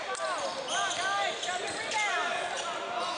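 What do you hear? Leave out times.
A basketball game in a gym: a ball bouncing on the hardwood court and sneakers squeaking, under steady chatter from players and spectators, all echoing in the hall.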